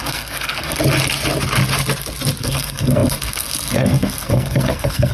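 Rustling and rubbing of a diamond painting canvas and its plastic cover film as it is rolled up by hand, with louder rustles about three and four seconds in.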